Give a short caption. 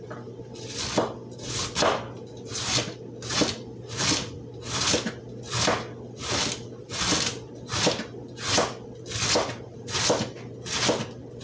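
Chef's knife chopping cabbage into thin shreds on a cutting board.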